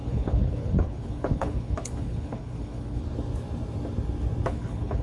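Scattered light clicks and scrapes from a plastic squeegee and towel working protective film onto a car headlight, over a steady low rumble, with a thump about half a second in.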